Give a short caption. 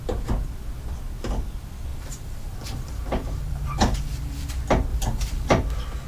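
Irregular clicks and knocks of parts being handled as a replacement car air-conditioning condenser is worked into place.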